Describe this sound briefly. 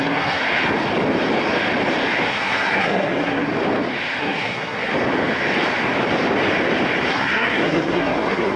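Airbus A320-214's CFM56-5B turbofan engines at taxi power: a steady rushing noise with a high whine above it that swells and fades slightly as the airliner taxis past.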